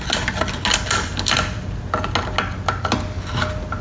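Screwdriver working the screws out of a motorized bicycle engine's metal sprocket cover plate: a scatter of small, sharp, irregular clicks and ticks, some in quick runs.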